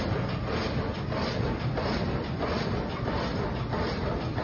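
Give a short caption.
Water-powered sawmill machinery running.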